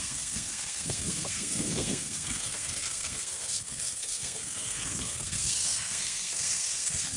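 Jet of water spraying and splashing over a car's engine bay, rinsing off degreaser. It is a steady hiss that gets louder about five and a half seconds in.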